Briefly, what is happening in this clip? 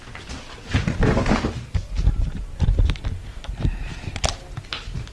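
Handling noise: a cardboard mailer box being picked up and set down, with repeated knocks and thunks, and the camera being carried, which puts low rumbling bumps on the microphone.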